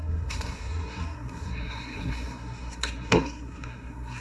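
A person biting into and chewing toasted bread topped with avocado, with a few light clicks and clinks and one sharper knock about three seconds in.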